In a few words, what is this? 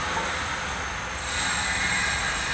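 background noise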